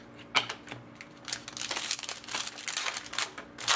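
Foil wrapper of a Panini Rookie Anthology hockey card pack crinkling and tearing as it is opened and the cards are slid out. There is a run of crackles, busiest in the middle, with a sharp louder crackle near the end.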